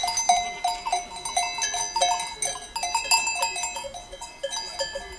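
Bells worn by livestock, clinking and ringing irregularly at several different pitches, a few strikes a second.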